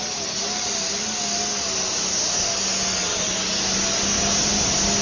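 Diesel pulling tractor's engine running flat out under load as it drags a weight-transfer sled: a loud, steady din with a strong high hiss, swelling slightly about four seconds in.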